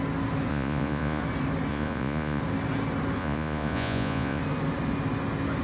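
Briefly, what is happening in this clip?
Vehicle engine idling steadily, heard from inside the cab.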